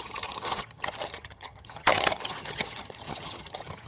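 Crinkling and rustling with many small clicks as jewelry and its wrapping are handled, with one louder crinkle about two seconds in.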